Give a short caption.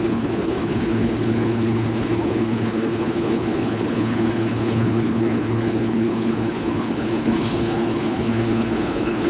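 New York City Subway R160B train running through an underground station: a steady rumble of steel wheels on rail under a low electric motor hum.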